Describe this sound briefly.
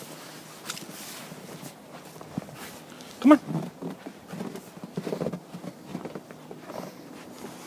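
Footsteps crunching in deep snow.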